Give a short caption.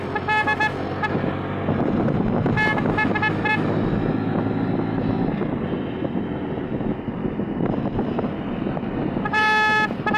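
Vehicle horn honking on a moving vehicle.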